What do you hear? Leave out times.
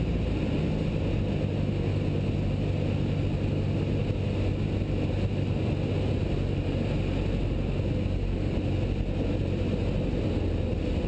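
Single-engine light aircraft's piston engine and propeller droning steadily, heard inside the cockpit.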